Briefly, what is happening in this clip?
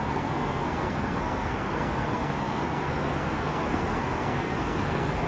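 Two coupled EN57AKM electric multiple units approaching on the rails, a steady running rumble with a low hum.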